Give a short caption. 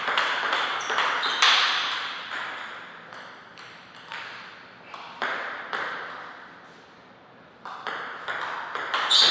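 Table tennis rallies: the plastic ball clicking in quick succession off the rubber-faced bats and the tabletop, in several rallies separated by short pauses between points.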